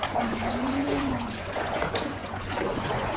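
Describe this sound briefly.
Paddle strokes splashing and water trickling and lapping around a small paddled boat, an irregular wash of small splashes with no engine.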